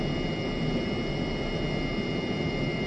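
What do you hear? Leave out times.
Webasto Thermo Top C heater running in its warm-up cycle: its combustion air fan gives a steady rushing noise with a steady high whine, with no fuel being pumped yet.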